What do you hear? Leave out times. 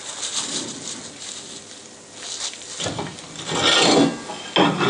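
Rusty steel pipe-vise parts being worked by hand while the vise is dismantled: metal rubbing and rasping on metal. A few short strokes come early.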